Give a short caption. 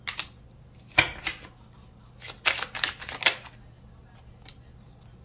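Tarot cards being shuffled and dealt onto a tabletop: runs of quick papery clicks from the deck, broken by a few single sharper slaps as cards are set down.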